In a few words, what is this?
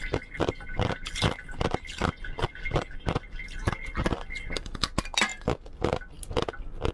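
ice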